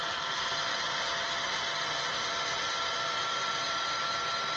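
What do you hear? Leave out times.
HO-scale model diesel locomotive's DCC sound decoder playing steady diesel engine sound through its small onboard speaker, together with the model's running noise on the track.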